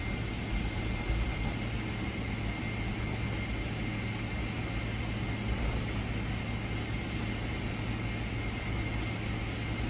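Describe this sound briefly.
Cabin noise of a Boeing 777-300ER taxiing after landing: a steady low rumble and hiss from the engines at idle and the airflow, with a faint steady high whine running through it.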